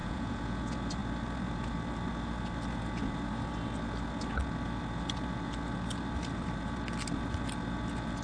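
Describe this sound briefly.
A steady machine hum with several fixed tones runs throughout, under scattered soft clicks and crackles of flatbread being torn and pizza being chewed.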